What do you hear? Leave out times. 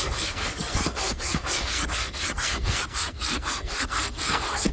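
A non-woven scuffing pad rubbed hard back and forth over a leather car seat in quick, repeated strokes, scuffing up the leather so dye will grip.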